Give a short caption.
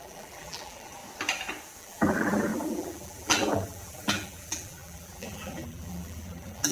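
Metal utensils knocking and clattering several times as a perforated steel bowl and a slotted spoon are handled against a kadai.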